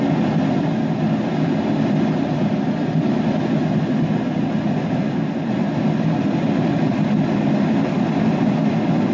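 Steady low background hum with no distinct clicks or knocks.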